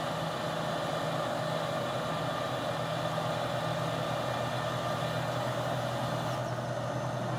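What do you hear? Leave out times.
Boom truck's diesel engine running steadily to power the crane's hydraulics while the crane lifts a heavy pallet, with a couple of faint clicks.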